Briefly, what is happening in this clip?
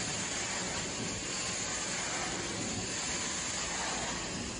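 Carpet extraction wand spraying cleaning solution and drawing it back up under strong vacuum suction.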